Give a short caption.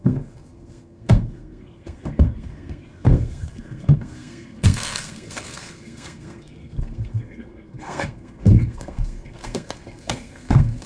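Cellophane wrappers of Panini Prizm cello packs crinkling and being torn open, with scattered sharp taps and knocks of cards and packs handled on a table.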